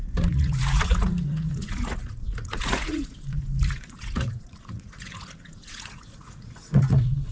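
Water poured from a plastic jerrycan, splashing and trickling over tea glasses on a metal tray as they are rinsed, in several short pours.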